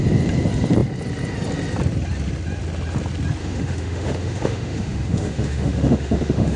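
Motorbike ridden over a bumpy dirt track: a low engine rumble under irregular knocks and rattles from the rough ground.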